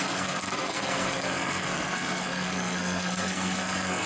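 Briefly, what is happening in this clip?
Upright bagless vacuum cleaner running on carpet: a steady motor hum under the hiss of suction.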